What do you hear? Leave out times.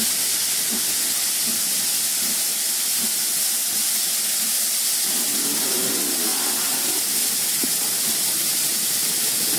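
BR Standard Class 9F 2-10-0 steam locomotive moving slowly past at close range, letting off a loud, steady hiss of steam that swells as the engine draws level.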